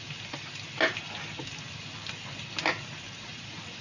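Chopped garlic sizzling faintly in a little oil in a nonstick frying pan on a low flame, with two sharp clicks about two seconds apart.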